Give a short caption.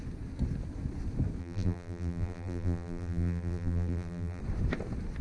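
Mountain bike rattling down a dirt trail, with wind buffeting the microphone in a steady rough rumble and a few sharp clicks.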